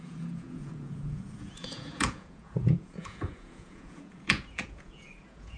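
Handling noise at a fly-tying vise: a low murmur, then about five sharp clicks and taps as hands work stuffing and thread onto the hook.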